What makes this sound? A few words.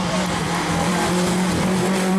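car engine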